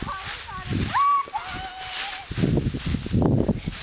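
Children's high-pitched wordless shouts and squeals as a plastic sled starts down a grassy slope, followed by a rough rustling scrape of the sled sliding over grass and dry leaves near the end.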